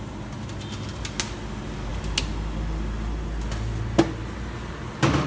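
Steady low background hum with a few sharp clicks and knocks, the loudest about four seconds in and a slightly longer clatter near the end.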